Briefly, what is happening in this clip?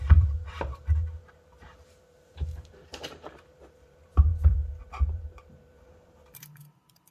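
Handling noise as a small metal model engine is lifted and set down on a black block base.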